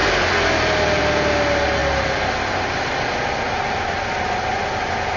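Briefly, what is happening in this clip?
A car engine running steadily at idle.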